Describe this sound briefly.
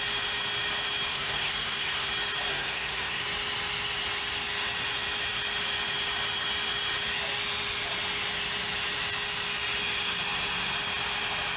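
Cordless brushless drill running continuously under load, turning a tool inside the steel sleeve of a pintle hitch: a steady motor whine whose pitch dips briefly a few times as the load changes.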